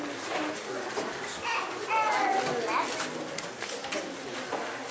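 Indistinct voices murmuring in a room, with a high-pitched child's voice rising and falling about one and a half to two and a half seconds in, and scattered light knocks.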